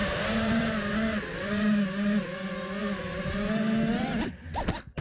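FPV quadcopter's brushless motors and propellers whining, the pitch wavering with the throttle as it comes down on gravel. Near the end the motors give a few short blips and then stop. The pilot says the propellers sound a little funny, though he doesn't know which one.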